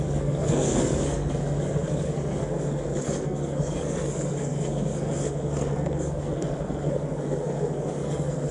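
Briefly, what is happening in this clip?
Steady low engine drone, with the rustle and crinkle of nylon tent fabric being pulled out of its stuff sack and spread on the ground.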